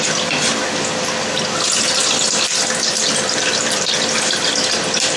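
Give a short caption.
Whey trickling and dripping as it drains out of a plastic cheese mold packed with feta curds into a perforated steel tray, with light scrapes and clicks of a plastic slotted spoon levelling the curds. A steady hum sits underneath.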